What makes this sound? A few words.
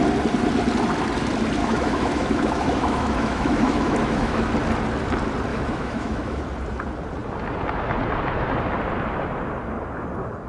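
fireworks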